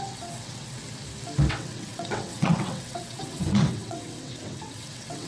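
Pork and squash in sauce sizzling steadily in a lidded frying pan. Three sharper pops cut through the sizzle, the loudest about three and a half seconds in.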